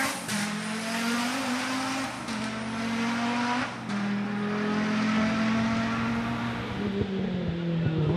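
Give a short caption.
Hillclimb race cars, among them a turbocharged Lancia Delta Integrale rally car, accelerating hard through tight bends. The engine note climbs and drops again and again with gear changes and lifts for the corners.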